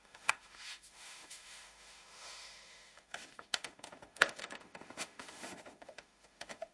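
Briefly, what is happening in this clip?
Toy Hotpoint washing machines handled close up: scattered clicks, taps and knocks of their plastic parts.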